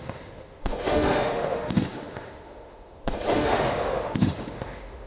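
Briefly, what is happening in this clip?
Johnathan's Fireworks 'Blue Prince' baby-reveal firework going off shot after shot.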